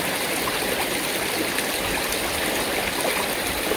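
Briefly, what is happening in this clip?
A stream running steadily.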